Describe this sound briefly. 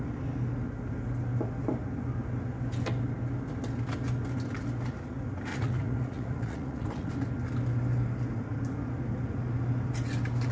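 A steady low machine-like hum, with scattered light clicks and taps.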